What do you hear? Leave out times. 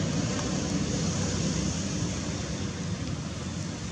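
Wind buffeting the microphone: a steady, dense rushing hiss over a fluttering low rumble, with no separate sounds standing out.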